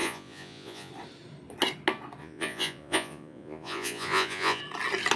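Metal spoon stirring a wet spice paste in a stainless steel bowl: irregular clinks and scrapes of spoon on steel, coming thicker toward the end.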